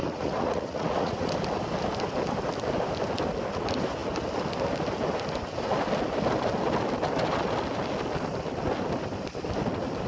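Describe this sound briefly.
Steady rushing wind and road noise from riding in a moving vehicle, with scattered small crackles on top.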